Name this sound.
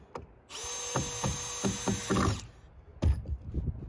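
cordless drill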